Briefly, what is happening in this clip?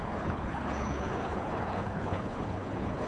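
Steady outdoor city street noise with a low hum underneath.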